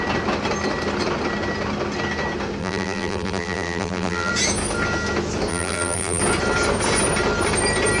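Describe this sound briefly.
Komatsu PC120-8 excavator travelling on its steel tracks: diesel engine running, tracks clanking and squeaking, and the travel alarm beeping in a steady rhythm.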